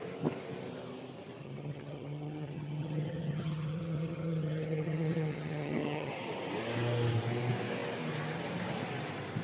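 Motor vehicle engine running, growing louder to a peak about six and a half seconds in, where its tone drops in pitch, then fading.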